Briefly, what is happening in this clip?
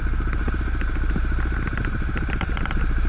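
Dirt bike engine running steadily.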